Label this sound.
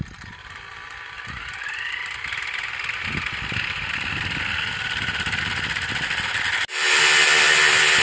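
paramotor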